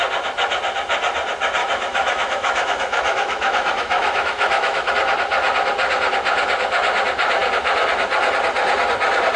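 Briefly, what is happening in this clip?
Small tank steam locomotive working a train of coaches, chuffing and growing louder as it approaches.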